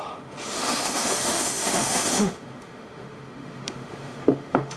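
A person slurping a mouthful of instant ramyun noodles in one loud slurp of about two seconds, then quieter chewing with a few sharp clicks near the end.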